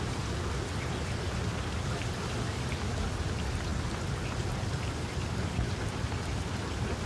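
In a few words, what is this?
rain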